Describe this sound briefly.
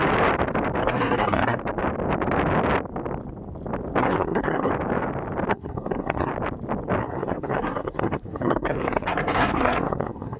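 Wind buffeting the microphone of a camera on a moving bicycle.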